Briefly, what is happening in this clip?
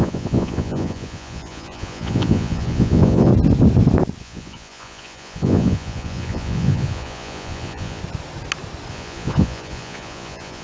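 Camera handling noise: irregular rustling, rubbing and bumps on the microphone as the camera is aimed and adjusted.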